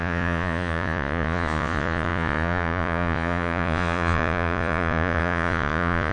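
Steady hum of distant city traffic heard from high up among apartment towers, with a few faint ticks.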